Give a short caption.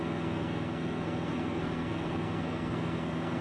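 Single-engine light aircraft's engine and propeller droning steadily in level cruise flight, heard from inside the cockpit. The pitch and level hold constant throughout.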